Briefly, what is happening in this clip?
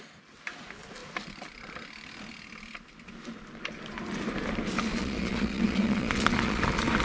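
Electric mountain bike riding down a dirt forest trail: tyres rolling over soil, roots and leaves, with many clicks and rattles from the bike and wind on the microphone.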